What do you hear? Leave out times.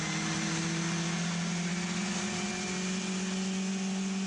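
Mazda RX3 race car's rotary engine at full race pace, heard from inside the cabin. The pitch climbs and drops back again and again as the car accelerates and shifts gear.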